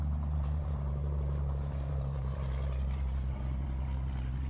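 A boat motor running with a steady low hum, over wind and water noise.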